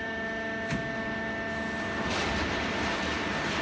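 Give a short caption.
Fully automatic horizontal waste-paper baler running: its hydraulic drive gives a steady hum with several high whining tones.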